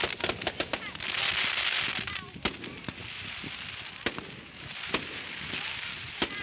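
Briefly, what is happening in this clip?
Fireworks going off.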